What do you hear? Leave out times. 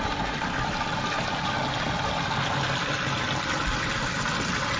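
Boat livewell's fill pump pouring a steady stream of water into the livewell, splashing and bubbling.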